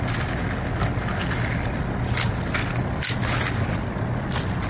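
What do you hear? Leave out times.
Plastic-gloved hands handling raw shrimp and laying them in a stainless-steel pot, making soft rustles and scattered light clicks over a steady low hum.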